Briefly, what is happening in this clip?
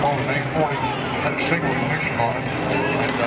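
Propeller biplane's piston engine running through an aerobatic manoeuvre.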